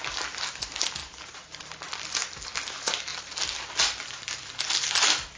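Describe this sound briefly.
Patterned gift wrapping crinkling and rustling as hands unwrap a package, with a few louder crackles scattered through.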